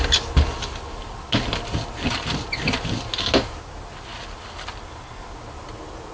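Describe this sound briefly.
Rubber brayer rolling acrylic paint across a gel printing plate, with irregular clicks and taps as it is worked back and forth and set down.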